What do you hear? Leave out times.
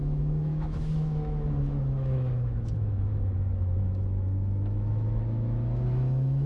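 Mitsubishi Lancer Evolution IX's turbocharged four-cylinder engine heard from inside the cabin, running hard through a cone course.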